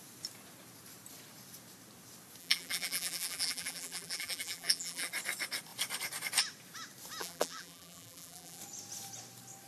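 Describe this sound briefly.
Green sheen obsidian being knapped by hand.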